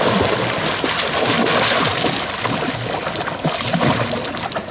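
A man swimming through lake water, his arms and body splashing and sloshing; the splashing is loudest at first and fades as he moves off.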